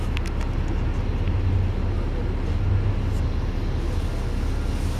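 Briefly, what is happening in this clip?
Diesel engine of a NABI 416.15 suburban-style transit bus heard from the front seat, idling steadily while the bus stands still.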